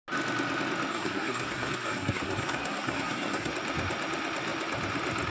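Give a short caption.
Singer electric sewing machine running steadily, stitching through fabric.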